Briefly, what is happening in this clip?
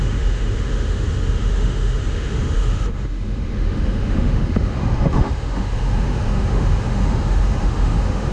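Steady rush of air around a sailplane's cockpit in flight, with a faint wavering variometer tone.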